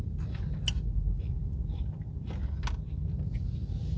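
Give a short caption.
A man chewing tater tots dipped in ketchup, with scattered short mouth clicks and soft crunches, over a steady low rumble inside a car.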